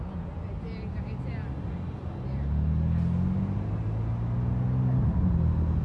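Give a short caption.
Car horns honking in moving traffic.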